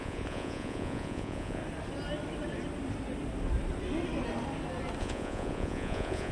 Place des Héros, Arras, France - Atmosphere on Heroes Square, Arras
People and chimes in Arras, Heroes Square, Binaural, Zoom H3VR